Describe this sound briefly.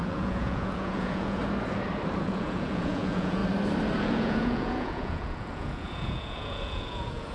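Electric motorcycle riding slowly through queued traffic: wind rumble on the microphone and surrounding traffic noise.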